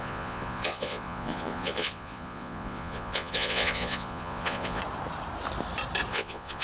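Scattered sharp clicks and clacks of hard plastic radio-cabinet parts being handled and knocked together during disassembly, in a few small clusters, with the busiest clatter near the end.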